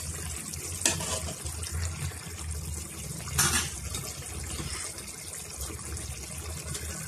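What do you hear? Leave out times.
Pot of bitter leaf and egusi soup simmering and bubbling over a steady low rumble, with a few short sharp clicks spread through.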